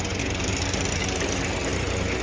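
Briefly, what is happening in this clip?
Powertrac Euro 50 tractor's diesel engine running hard and steady under heavy load, hauling a trolley heaped with about 500 quintals of sugarcane.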